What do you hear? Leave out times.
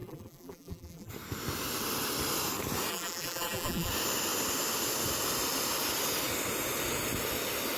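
Air hissing steadily out of the single tail valve of a matte-vinyl inflatable toy as it is squeezed flat.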